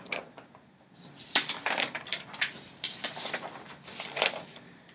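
Sheets of paper being handled, rustling and crinkling in a string of faint crackles from about a second in.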